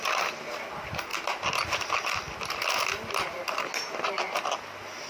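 Irregular small clicks and taps of hands handling a plastic parts case and the metal deck of a rebuildable tank atomizer.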